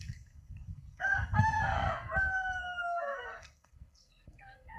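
A rooster crowing: one long crow of about two and a half seconds, with another call starting near the end. Low thuds and sloshing from someone working in wet mud run underneath.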